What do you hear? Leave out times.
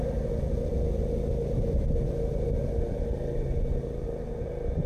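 Steady low rumble of wind buffeting the action camera's microphone, with a constant hum underneath.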